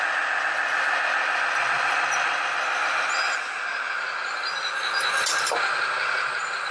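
Radio-controlled model wheel loader, a Graupner Liebherr 574, driving and turning, with a steady whir from its motors and gearing. A few sharp clicks come about three quarters of the way through.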